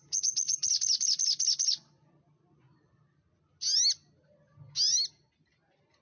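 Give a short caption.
Caged male sunbird (sogok ontong) singing.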